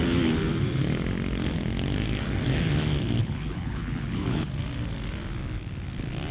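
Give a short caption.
Motocross dirt bike engines revving hard on the track, the pitch rising and falling as the riders open and close the throttle.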